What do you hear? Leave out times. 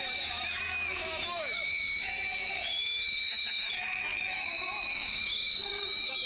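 Many whistles blown continuously by a crowd, several shrill tones overlapping and shifting, with voices underneath.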